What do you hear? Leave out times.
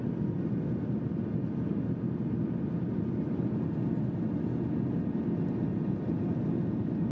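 Steady cabin noise of a Ryanair Boeing 737 in flight: the even rumble of its jet engines and the airflow over the fuselage, heard from a window seat over the wing.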